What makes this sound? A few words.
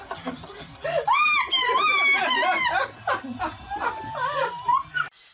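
woman screaming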